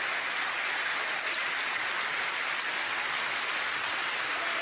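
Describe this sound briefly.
Large audience applauding.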